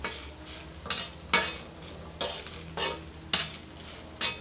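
Metal spoon scraping and tapping across a comal as dried chiles de árbol are turned while they toast, with the dry rustle of the chiles. Short, uneven strokes, roughly one every half second to a second.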